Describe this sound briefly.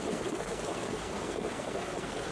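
Water running and trickling steadily down a mossy rock face, a continuous splashing rush.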